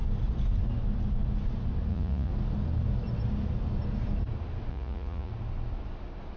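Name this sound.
vehicle engine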